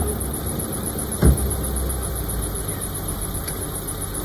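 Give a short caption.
Car engine idling low and steady.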